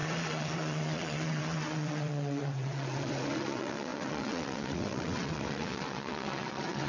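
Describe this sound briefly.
Twin-engine propeller plane's engines droning loudly as it flies low overhead, with dense wind-like noise on the camcorder microphone.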